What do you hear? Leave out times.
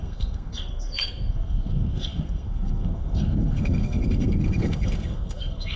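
Wild birds chirping and calling at a backyard feeder: scattered short chirps and whistles.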